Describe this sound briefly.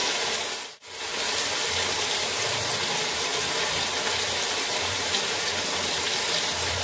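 Potatoes, tomato and onion frying in hot oil in a nonstick wok: a steady sizzle.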